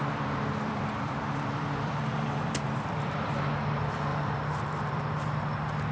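A steady low motor hum over outdoor background noise, with a single sharp click about two and a half seconds in.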